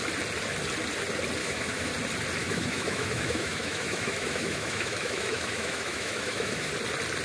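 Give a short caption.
Small muddy creek flowing steadily, a constant rush of running water.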